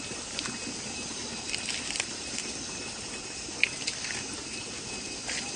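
Evening insect chorus: faint, steady high-pitched trilling, with scattered short sharp chirps every second or so.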